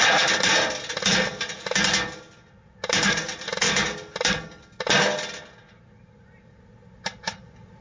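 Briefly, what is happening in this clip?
Airsoft BBs striking a plexiglass target shield close to the microphone in four rapid full-auto strings, a dense clatter of hits.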